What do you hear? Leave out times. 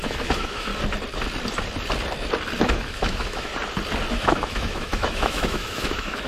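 Mountain bike descending a rough dirt trail: tyres rumbling over the ground with frequent rattles and knocks from the bike as it hits rocks and roots.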